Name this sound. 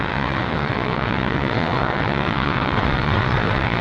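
aircraft engine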